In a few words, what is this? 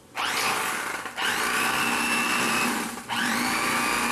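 electric fillet knife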